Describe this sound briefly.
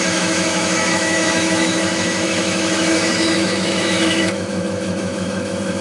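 Small vertical bandsaw running steadily, its blade cutting through the wood of the axe handle where it protrudes from the head.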